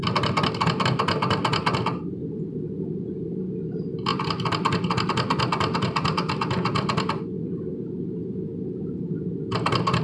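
Guinea pig drinking from a water bottle's metal sipper tube: rapid clicking at the spout in three bouts, the middle one the longest, over a steady low hum.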